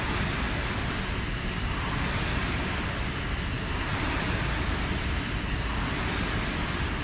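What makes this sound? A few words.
rowing machine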